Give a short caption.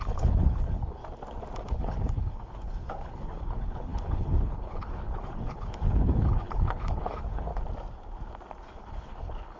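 Wind buffeting the microphone over the rumble and rattle of a mountain bike rolling along a rough dirt trail, with scattered clicks and knocks from the bike over bumps.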